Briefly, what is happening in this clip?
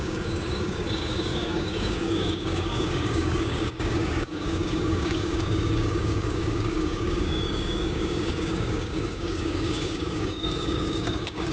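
Busy street ambience: steady traffic noise with several short vehicle horn toots.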